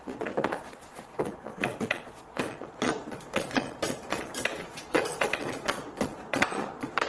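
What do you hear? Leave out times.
Hard plastic parts clicking and knocking irregularly as a clipped-together plastic bracket is bent and worked to pull it apart.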